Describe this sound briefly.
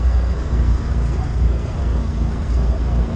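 Distant diesel locomotive running as it approaches, heard as a low, steady rumble with a faint hum.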